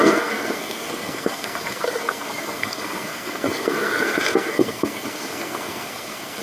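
Muffled underwater sounds picked up by a submerged camera: irregular sharp clicks and two short gurgling, bubbly spells, one just after the start and one around the middle.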